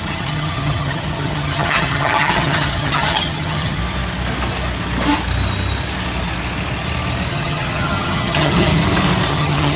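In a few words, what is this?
telehandler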